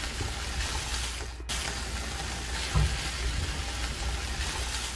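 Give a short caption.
A skillet of chili sizzling and hissing steadily while a wooden spoon works through it, with a few soft low knocks.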